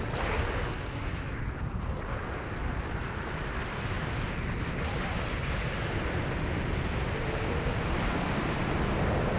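Wind buffeting the camera microphone during a tandem paragliding flight: a steady, loud rush, heaviest in the low end.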